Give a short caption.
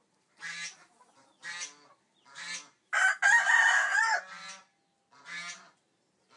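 Rooster calling: a long run of short clucking calls.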